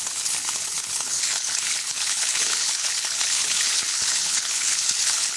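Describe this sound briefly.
Pre-boiled beef chunks shallow-frying in oil in a pan, sizzling steadily, with a few clicks as a slotted spatula turns them.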